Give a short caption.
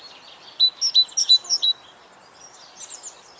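Songbirds singing.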